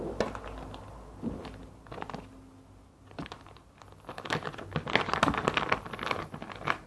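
Crinkly plastic packet being handled and squeezed: a few sharp crackles at first, then dense, continuous crinkling from about halfway through.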